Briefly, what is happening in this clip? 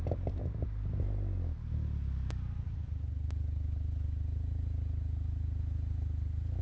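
Alfa Romeo 159 1750 TBi's turbocharged four-cylinder engine heard at the tailpipe, through an exhaust with an aftermarket downpipe, the mid silencer removed and a Vibrant resonator fitted. It runs with a steady low drone.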